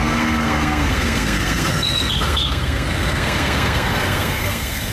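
A motor vehicle's engine running, its pitch falling as it slows during the first two seconds. A brief high squeal comes about two seconds in, then a steady rumble.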